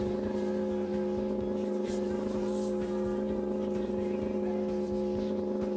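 Two-stroke chainsaw engine running at high revs, loud and holding a steady pitch.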